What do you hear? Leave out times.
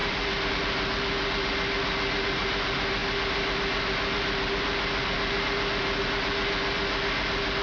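Mack E7 inline-six turbo diesel engine running steadily on a test stand, at an even speed with a steady tone over the engine noise.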